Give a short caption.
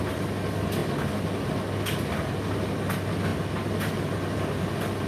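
Indesit IDC8T3 condenser tumble dryer running mid-cycle: a steady motor and fan hum as the drum turns, with frequent irregular light clicks from the tumbling load.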